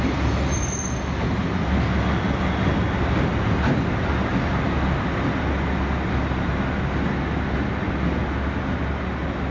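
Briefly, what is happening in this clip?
TEM18V diesel shunting locomotive running light past at low speed: a steady diesel engine drone with a low rumble, growing a little louder as it passes.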